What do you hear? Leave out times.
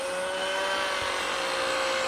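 A faint, steady engine drone whose pitch wavers slightly, slowly growing louder.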